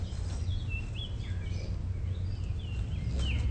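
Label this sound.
songbird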